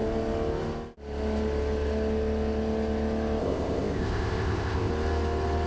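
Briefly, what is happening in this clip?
Holden HQ race car's engine heard from inside the car under hard acceleration, its pitch climbing and dropping through the gear changes.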